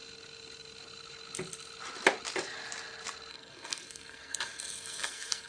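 Scattered light clicks and rattles of small plastic diamond-painting drills and plastic storage pots being handled, with one sharper click a little past one and a half seconds in.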